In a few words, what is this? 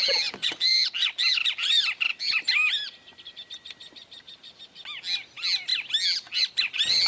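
turkey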